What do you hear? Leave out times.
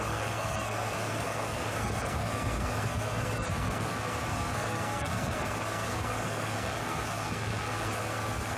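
John Deere 4040 tractor's six-cylinder diesel engine running steadily as it pulls a New Holland 640 round baler that is picking up and baling a hay windrow.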